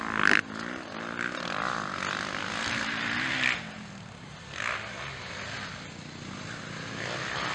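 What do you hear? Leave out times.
Motocross dirt bike engines revving hard, the pitch repeatedly climbing and dropping as riders accelerate out of turns and shift, with bikes passing close by.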